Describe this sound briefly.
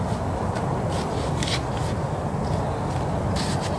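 Soft scraping and scattered light clicks of a hand digging tool cutting a trap bed into wet soil, over a steady low background noise.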